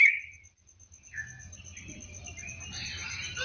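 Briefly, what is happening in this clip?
Sooty-headed bulbul (kutilang) calling.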